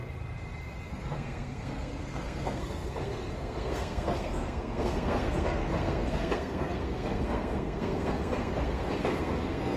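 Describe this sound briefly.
New York City subway train running along the track through the station, wheels clattering over the rail joints.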